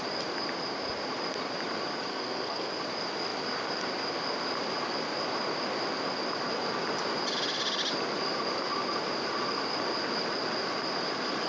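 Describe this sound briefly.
Steady high-pitched insect chorus trilling continuously.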